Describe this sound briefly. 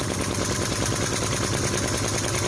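Model V-twin vacuum (flame-licker) engine running fast with a rapid, even popping, the sound of its flame valves sucking in the flame.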